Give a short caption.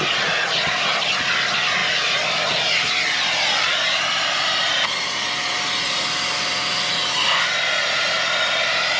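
Vacuum cleaner sucking at car floor carpet through a ribbed hose: a steady rushing noise with a thin whistle that comes and goes as the nozzle moves.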